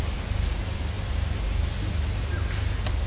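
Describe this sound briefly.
Outdoor ambience: a steady low rumble with a few faint, short high ticks scattered through it.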